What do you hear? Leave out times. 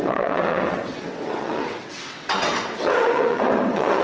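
Bustle of a group of people getting up and moving around tables: knocks, scraping and handling noise in dense, uneven stretches.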